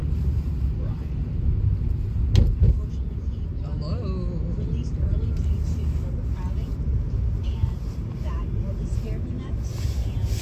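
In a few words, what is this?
jet airliner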